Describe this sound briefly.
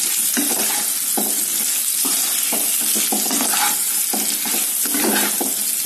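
Boiled potato pieces sizzling steadily in hot oil in a kadhai.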